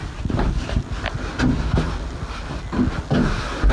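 Rustling and light knocks as padded saddle pads are handled and laid onto a trailer's saddle rack, with a dull bump near the end.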